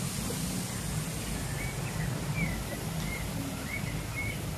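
Outdoor ambience: a steady low rumble, with a few faint, short high chirps from about two seconds in.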